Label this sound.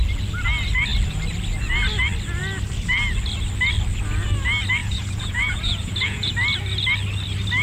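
birds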